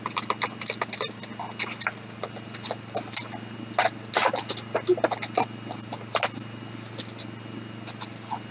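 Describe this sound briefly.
Paper and product packaging rustling and crinkling as items are handled and taken out of a box, with scattered light clicks and taps.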